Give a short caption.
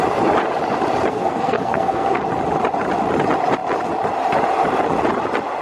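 Wind rushing past an open carriage window of a moving passenger train, mixed with the steady running noise of the wheels on the rails as the train gathers speed.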